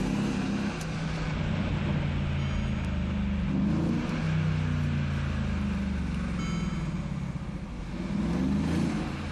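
Mercedes-AMG 5.5-litre twin-turbo V8 pulling under light acceleration, heard from inside the cabin. The engine note rises and falls about three times: near the start, about three and a half seconds in, and about eight and a half seconds in.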